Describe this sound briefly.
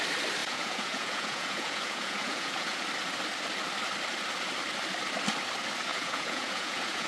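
Steady rushing of running water.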